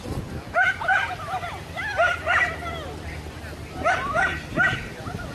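A beagle barking in short, high yips while running an agility course, in bunches of two and three, about seven in all.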